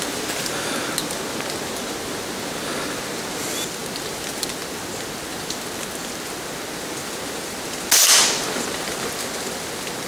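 One shot from an Air Arms S510 Tactical .25 FAC pre-charged air rifle about eight seconds in: a single sharp crack with a short tail. Steady rain hisses throughout.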